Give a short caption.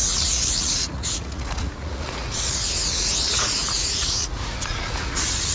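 Aerosol spray paint can hissing in long strokes with short breaks between them.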